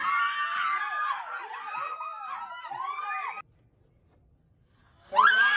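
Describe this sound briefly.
Excited, high-pitched screams and squeals of surprise from several people, in repeated outbursts with laughter and exclamations between.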